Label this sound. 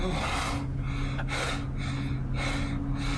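gasp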